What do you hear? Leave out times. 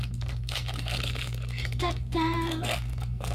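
Plastic wrapper of a two-cookie Golden Oreo pack crinkling and crackling as it is torn open and handled.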